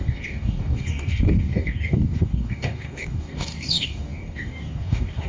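Young ducks and chicks cheeping in scattered small chirps, with one high falling peep about three and a half seconds in, over a low rumble.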